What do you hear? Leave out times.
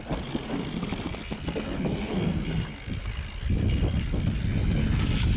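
Enduro mountain bike riding down a dirt and rock trail: tyres rolling over rough ground with frequent knocks and rattles from the bike.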